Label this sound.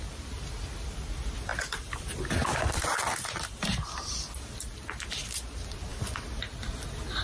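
shelf liner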